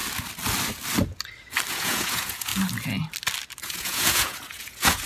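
Plastic packaging crinkling and rustling in irregular handfuls as items are handled and rummaged through, with scattered sharp crackles.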